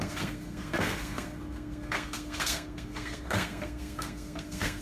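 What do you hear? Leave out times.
Rummaging and handling: scattered knocks and clicks of hard objects being moved and set down, over a steady low hum.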